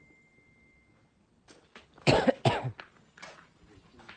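A person coughing: two sharp coughs close together a little over two seconds in, after a quiet start.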